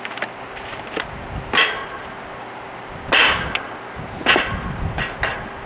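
Rocks dropped and packed by hand into the post hole at the foot of a steel gate post: a few sharp knocks, three louder ones a little over a second apart and some fainter ones between.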